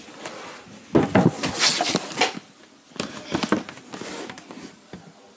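Handling noise: irregular rustles, taps and clicks of paper and hands moving close to the microphone, loudest about a second in.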